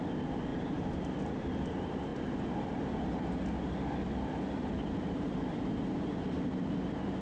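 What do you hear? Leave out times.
A BART train running at speed, heard from inside the passenger car: a steady loud rumble of wheels on rail.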